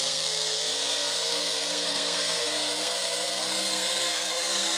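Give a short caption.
Four-wheel-drive pulling truck's supercharged engine at full power under load as it drags the sled.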